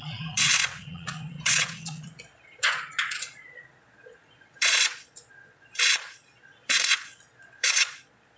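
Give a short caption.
Stick (arc) welding on a car's steel door frame.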